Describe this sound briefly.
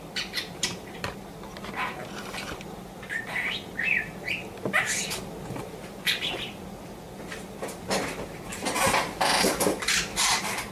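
Budgerigar giving short chirps, mixed with sharp clicks and rattles as it pecks at the toys hanging on its play gym, a bell and a mirrored styrofoam disco ball. The clicks come thickest and loudest late on.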